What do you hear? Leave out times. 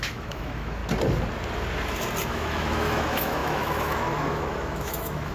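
A vehicle passing on the street.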